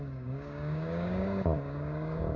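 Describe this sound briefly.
Car engine revving hard, echoing in an underground parking garage.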